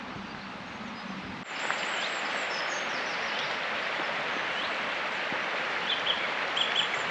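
Steady rushing of river water with small birds chirping and singing over it. The rush gets louder abruptly about one and a half seconds in, and short high chirps come in quick pairs near the end.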